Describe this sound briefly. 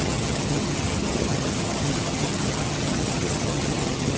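Waterfall and a rain-swollen, muddy stream pouring over rocks: a loud, steady rush of water with no break.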